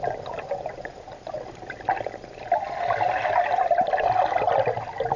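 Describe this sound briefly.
Muffled underwater sound of diving ducks feeding on the lake bed.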